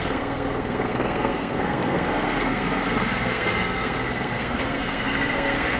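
Helicopter running close by: a steady, rapid rotor beat under a constant engine tone.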